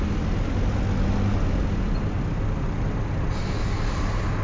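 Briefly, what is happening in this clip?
Car driving in slow road traffic: a steady low rumble of road and engine.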